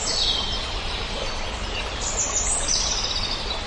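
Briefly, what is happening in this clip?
Small caged finches, such as canaries and zebra finches, giving short, high chirps scattered through the whole stretch over a steady background hiss.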